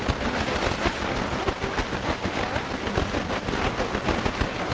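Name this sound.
radio static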